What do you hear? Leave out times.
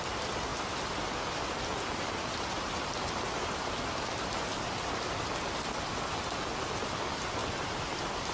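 Steady rain falling on trees: an even, unbroken hiss dotted with countless fine drop ticks.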